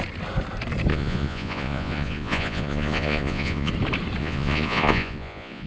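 Mountain bike riding fast down a dirt forest singletrack: tyres rolling over the dirt, the bike clattering over bumps, and wind rushing over the microphone. The noise drops away briefly near the end.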